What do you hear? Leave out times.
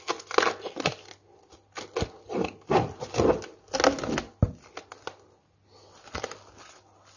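Clear plastic wrap crinkling and crackling as it is wound tightly around a bare heel, in irregular handfuls.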